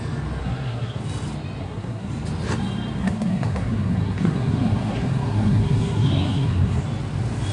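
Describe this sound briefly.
Gas burner running under a steel saucepan of milk tea, a steady low rumble that grows louder as the milk comes up to the boil and froths.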